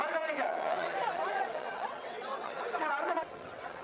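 Speech only: several men's voices talking over one another amid crowd chatter, dropping in level briefly near the end.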